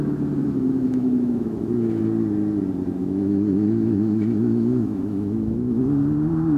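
Mini sand rail's small engine running under way, its pitch wavering up and down with the throttle and dipping briefly a couple of times.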